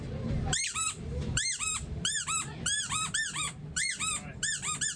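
A rubber squeeze toy squeaking over and over in quick runs of three to five squeaks, each squeak rising and falling in pitch.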